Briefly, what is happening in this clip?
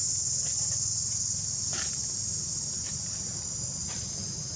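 Steady, high-pitched chorus of insects, with a few faint ticks scattered through it.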